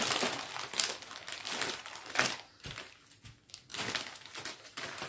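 Small plastic bags of diamond painting drills crinkling and rustling as they are handled, in several bursts with a quieter stretch about midway.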